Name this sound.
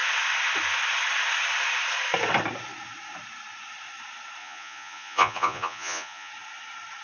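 frying pan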